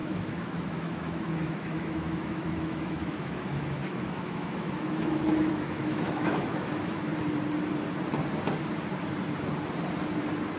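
City street traffic noise with the low, steady hum of a vehicle engine, its pitch shifting slightly.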